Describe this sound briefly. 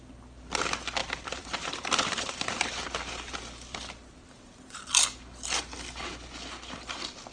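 Close-miked chewing and crunching of a barbecue pulled-pork sandwich with coleslaw.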